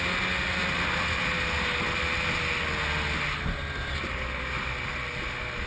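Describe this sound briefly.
Two-stroke stock-class racing outboard on an A-Stock hydroplane, running hard at race speed. Its pitch wavers and dips several times with throttle and the hull's bouncing over a hiss of wind and spray.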